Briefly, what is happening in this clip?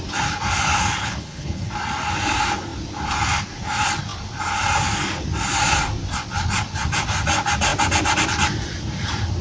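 Charcoal pencil scratching across paper in quick, short, repeated strokes, coming in runs with brief pauses between them.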